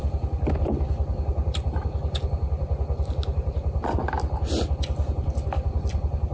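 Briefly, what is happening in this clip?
A person eating noodles from a bowl.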